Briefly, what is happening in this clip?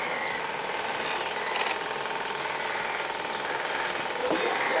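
Outdoor ambience with faint, indistinct distant voices and a few scattered clicks.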